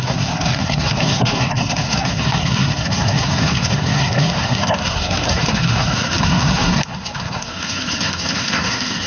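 Slow-speed plastic granulator, its rotor driven directly by a geared motor, grinding glass-filled nylon parts: a steady low mechanical hum with a dense crackle of parts being cut. A little past two-thirds of the way through, the sound drops suddenly to a quieter, steadier hum.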